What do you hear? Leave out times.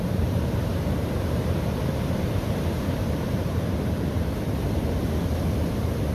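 Ocean surf breaking and washing on a beach: a steady, even rushing noise.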